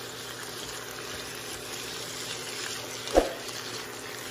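Chayote squash strips sizzling in a nonstick wok as they are stir-fried, the silicone spatula pushing them around, with one louder thump of the spatula against the pan about three and a half seconds in.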